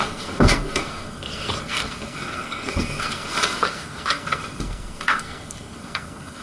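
Spoons and forks clinking and scraping in bowls of food, with scattered small clicks and a dull knock about half a second in.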